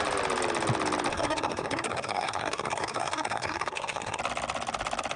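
Homemade two-coil solenoid engine running fast, its plungers and switching contacts making a rapid, even clatter.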